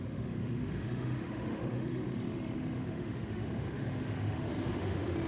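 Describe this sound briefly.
Steady low motor hum.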